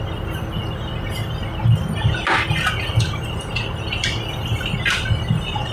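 Plastic wire-harness connectors and wires being handled inside an opened inverter welding machine: scattered faint clicks and light knocks, the sharpest about two seconds in.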